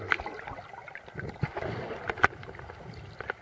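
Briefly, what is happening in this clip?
Underwater camera audio: water sloshing and gurgling around the submerged camera in uneven swishes and faint clicks.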